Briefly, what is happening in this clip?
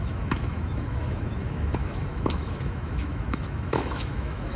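Tennis rally on an outdoor hard court.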